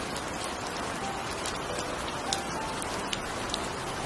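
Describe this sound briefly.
Heavy rain pouring steadily, with scattered sharp taps of individual drops.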